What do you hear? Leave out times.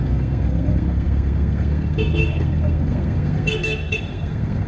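Street traffic running steadily.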